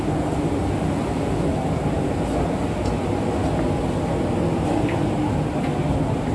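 Steady low rumble of a PELNI passenger ship under way, heard from its open deck: engine drone mixed with rushing wind and sea, with a few faint clicks.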